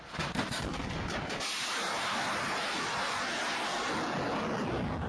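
Topol-M ballistic missile launching from its silo: a run of sharp blasts, then from about one and a half seconds in a steady, loud roar of rocket exhaust.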